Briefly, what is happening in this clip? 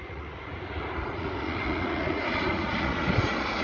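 Airbus A320neo's Pratt & Whitney PW1100G geared turbofan engines on final approach, passing low overhead.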